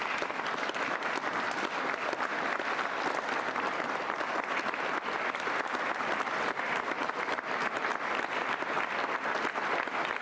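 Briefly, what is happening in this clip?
Theatre audience applauding.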